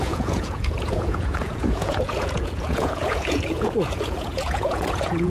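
Water sloshing and splashing as people wade through waist-deep floodwater, with many small scattered splashes and crackles. A brief vocal sound near the end.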